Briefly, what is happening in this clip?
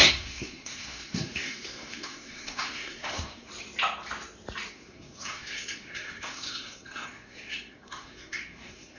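German Shepherd licking and chewing a raw T-bone steak on a tile floor: an irregular string of small wet smacks and clicks.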